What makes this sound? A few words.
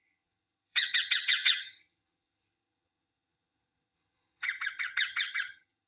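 parakeet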